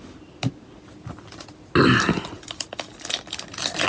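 The plastic wrapper of a 2020 Topps Holiday baseball card pack being torn open and crinkled by hand. It starts suddenly about two seconds in as a series of sharp crackles, after a quiet stretch broken by a single click.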